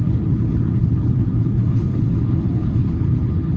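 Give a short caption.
Steady low rumble of cabin noise inside a Boeing 777-300ER on approach: its GE90 engines and the airflow around the fuselage, with a thin, steady high whine above the rumble.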